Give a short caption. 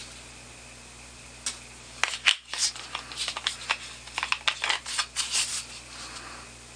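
Cardboard product box and plastic lotion tube being handled and opened.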